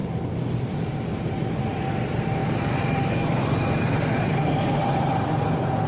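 Motor engine droning with a steady whine over it, growing louder toward the middle and then easing off, like a vehicle going past.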